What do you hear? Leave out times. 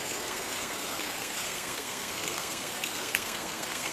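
Heavy rain pouring steadily on foliage, a muddy lane and a corrugated metal roof, a continuous hiss with scattered sharp ticks of individual drops.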